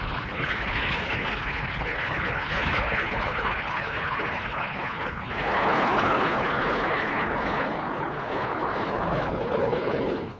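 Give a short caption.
Jet engines of Buccaneer and Phantom aircraft running at high power during launches from an aircraft carrier: a steady, loud rush of noise.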